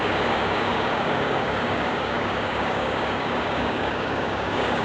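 Paddy thresher running at speed while threshing: a steady, loud mechanical din with a fast low throb underneath.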